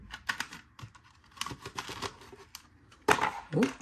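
Irregular clicking and crackling of plastic and cardboard packaging as a die-cast toy car is worked out of its tray, with one loud snap about three seconds in as it pops free.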